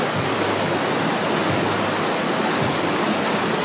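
Steady rushing of a shallow stream flowing among rocks.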